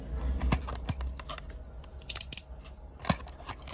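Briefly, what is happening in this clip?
Clear PET plastic blister pack on a card backing being handled: scattered crinkles, scrapes and sharp clicks.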